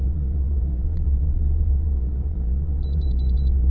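Handheld OBD2 scan tool giving four quick high-pitched beeps about three seconds in as it finishes re-reading the codes, finding none, over a steady low rumble.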